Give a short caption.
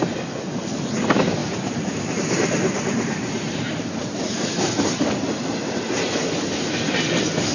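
Double-stack intermodal container train's well cars rolling past: a steady rumble of steel wheels on rail.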